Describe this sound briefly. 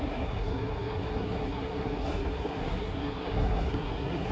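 Moscow Metro Moskva-2019 train heard from inside the car as it pulls away.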